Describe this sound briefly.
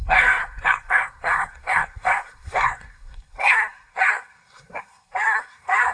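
Black-backed jackal giving its alarm call.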